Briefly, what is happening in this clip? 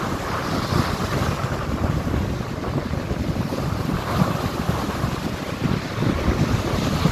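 Rough ocean surf breaking and washing up the beach, with wind buffeting the microphone.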